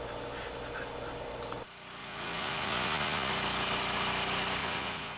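Small gasoline engine driving the Keene PHP500 pump, running at a steady speed, with water rushing and churning in the tank. The sound cuts out about one and a half seconds in, then fades back in louder with more water noise and fades away again near the end.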